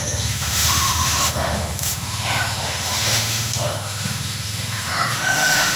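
A rooster crowing, with one call about half a second in and a longer, held call near the end, over a steady low hum.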